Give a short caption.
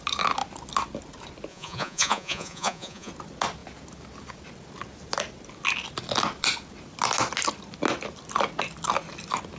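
Close-up bites and chewing of crisp brown tubes with a cream filling: sharp crunches snapping in quick clusters, with quieter pauses of chewing between them.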